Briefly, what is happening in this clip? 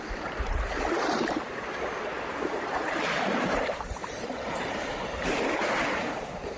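Small lake waves washing onto a sandy shore.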